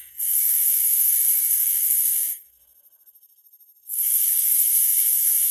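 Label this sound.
vape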